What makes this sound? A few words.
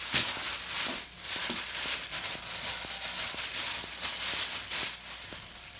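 plastic bag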